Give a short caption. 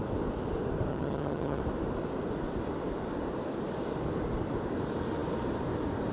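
Ocean surf breaking and washing in the shallows, a steady rushing roar, with wind buffeting the microphone.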